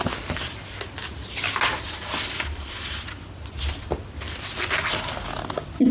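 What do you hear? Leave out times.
Pages of a picture book being turned by hand.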